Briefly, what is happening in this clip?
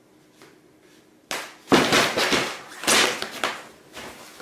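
Fabric pop-up cat tunnel rustling and thumping in irregular bursts as a cat swats and scrambles inside it at a wand toy.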